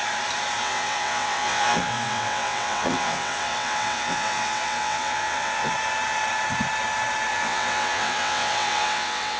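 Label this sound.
power tool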